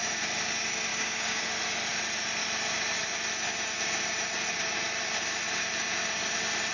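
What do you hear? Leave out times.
Steady machine drone with a hiss over it, holding the same level throughout, from rail-welding equipment running.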